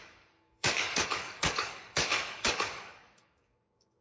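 HK MP5 in .22 LR fired five quick shots about half a second apart, each sharp crack echoing off the walls of an indoor shooting range. The shots stop about three and a half seconds in.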